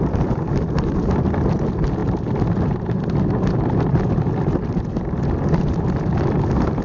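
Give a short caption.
Bobsleigh running at high speed down the ice track: its steel runners make a continuous loud rumble with many small rattles and knocks as it rides the curves, and wind rushes over the onboard microphone.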